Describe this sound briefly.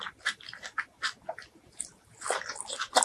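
Close-miked chewing of raw tomato and rice, with many small wet clicks, crunches and smacks.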